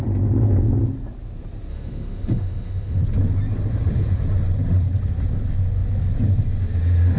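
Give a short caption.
Kia Sportage's engine running, heard close up from its hood.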